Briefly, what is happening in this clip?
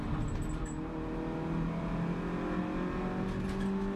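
Renault Clio Sport 182 race car's 2.0-litre four-cylinder engine under hard racing use, heard from inside the cabin. The engine note climbs as it revs out.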